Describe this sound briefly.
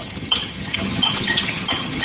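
Sliced onion hitting hot oil and sizzling as it starts to fry.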